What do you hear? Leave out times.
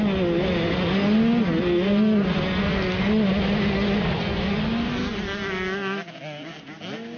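125cc two-stroke motocross bike engine at race speed, heard close from the rider's helmet camera: its pitch rises and falls as the throttle is worked and the gears change.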